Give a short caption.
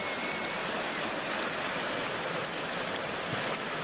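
Steady rush of spring water flowing past.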